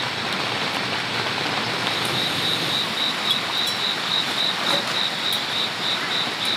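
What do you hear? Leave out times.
Steady rain falling.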